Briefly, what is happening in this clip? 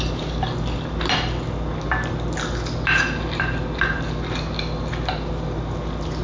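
Wooden spoon tapping and scraping against a glass bowl while scooping rice.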